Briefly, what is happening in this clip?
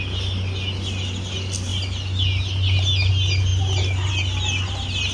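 Many birds chirping and chattering in a dense, continuous stream.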